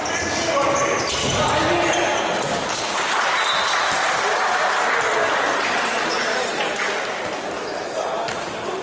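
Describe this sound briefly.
Futsal match sounds in a large, echoing sports hall: players shouting and calling to one another, with the thuds of the ball being kicked and bouncing on the hard court floor.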